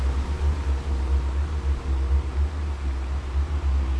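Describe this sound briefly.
Steady deep rumble that wavers in level.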